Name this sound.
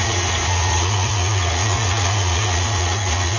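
stand mixer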